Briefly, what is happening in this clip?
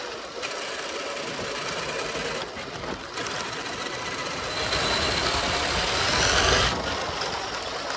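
Electric motor and gear drivetrain of a Tamiya CC01 RC truck whining as it drives, the pitch rising and falling with the throttle.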